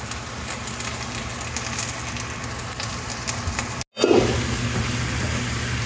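Chicken drumsticks frying in a shallow layer of sauce in a nonstick pan: a steady sizzle with light crackles. It cuts out for an instant about four seconds in.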